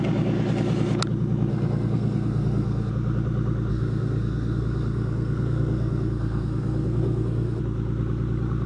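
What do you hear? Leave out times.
2007 Ford Mustang's 4.0-litre V6 running through straight pipes cut off just after the catalytic converters. It idles steadily.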